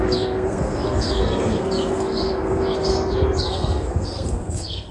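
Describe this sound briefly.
Small birds chirping over and over in quick short notes.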